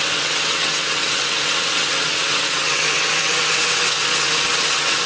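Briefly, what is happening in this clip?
Angle grinder running with a buffing wheel against an aluminium knife blade: a steady motor whine under the hiss of the wheel polishing the metal.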